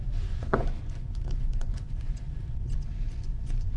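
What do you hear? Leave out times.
Dog grooming shears snipping the coat in light, irregular clicks.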